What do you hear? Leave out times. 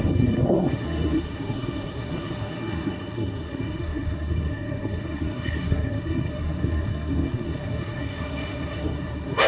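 Bus engine and road rumble heard inside the cabin of a KSRTC bus on a winding ghat road.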